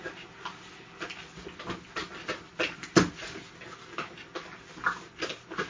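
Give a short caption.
A borzoi eating pieces of food off a small folding table.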